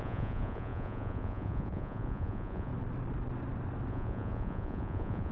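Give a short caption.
Motorcycle engine running steadily while riding, under loud, continuous wind and road noise on a handlebar-mounted camera microphone.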